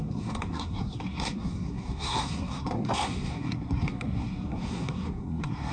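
Large paper pages of a picture book being handled and turned: soft rustles and scrapes, the loudest about two and three seconds in.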